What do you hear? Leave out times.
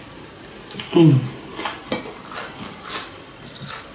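Eating sounds from a fried minced-pork spring roll: many small crisp clicks and crackles of chewing and handling.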